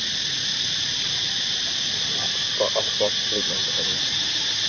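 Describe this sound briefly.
Steady, high-pitched chorus of insects.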